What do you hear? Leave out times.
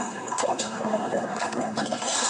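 Water swirling down a bathroom sink drain in a whirlpool, gurgling and sucking.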